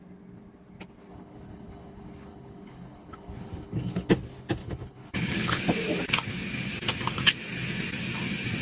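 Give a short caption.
Eggs frying in a four-cup egg pan.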